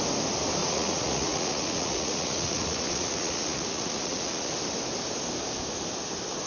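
Steady wash of sea surf breaking on the shore, with wind rumbling on the microphone.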